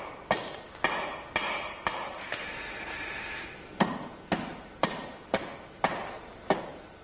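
Hand axe chopping into a wooden block on a wooden chopping stump, roughing out the outside shape of a traditional Dutch wooden clog (klomp): sharp blows about two a second, with a pause of a couple of seconds midway.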